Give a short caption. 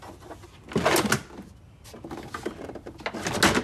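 Ford Expedition EL's rear cargo shelf knocking and scraping as it is worked loose and pulled out of the cargo area.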